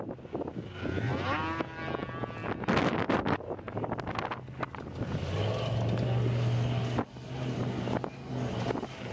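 Ultra4 rock-racing car's engine revving up and easing off in repeated bursts as it crawls over boulders, with a long stretch of heavy running under load from about halfway through.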